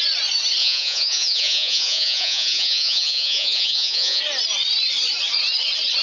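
Dense chorus of caged songbirds singing at once, with many overlapping high whistles, trills and chattering phrases. An Oriental magpie-robin (kacer) sings among them.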